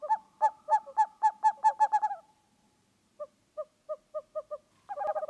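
Owl hooting in repeated runs. A quick run of hoots speeds up and fades, a fainter, slower run follows, and near the end a rapid, fast series of notes begins.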